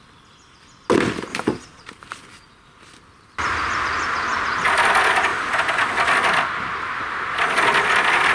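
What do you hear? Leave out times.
Sawn lumber being handled.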